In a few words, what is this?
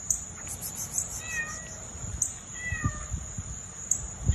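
cat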